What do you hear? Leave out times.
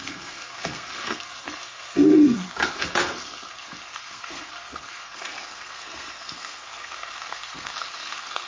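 Onions and thin frozen beef slices sizzling in oil in a skillet, a steady frying hiss, with scattered small clicks and rustles as the slices are peeled apart and laid in the pan.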